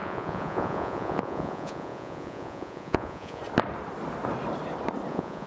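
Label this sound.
fireworks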